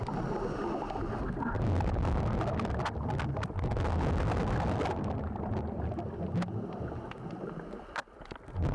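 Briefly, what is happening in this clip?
Scuba diver breathing underwater through a regulator: bubbly gurgling exhalations in long loud stretches, broken by a few short quieter pauses.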